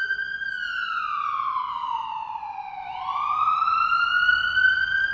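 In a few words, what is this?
siren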